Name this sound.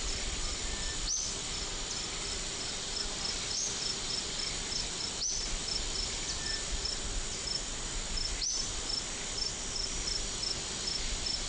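insects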